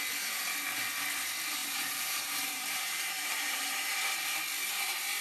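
Ridgid circular saw ripping a narrow strip off a wooden board, running steadily under load.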